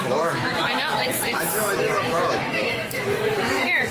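Chatter of several voices in a busy restaurant dining room, unbroken throughout.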